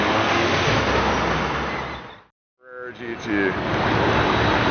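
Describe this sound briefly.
A car engine pulling hard.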